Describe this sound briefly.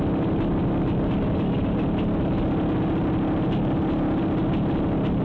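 Dirt bike engine running loud and steady at low revs.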